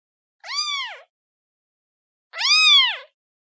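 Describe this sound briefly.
A kitten meowing to call its mother.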